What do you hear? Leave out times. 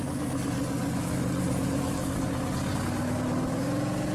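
Turbocharged engine of a 1969 Camaro pro-street car idling.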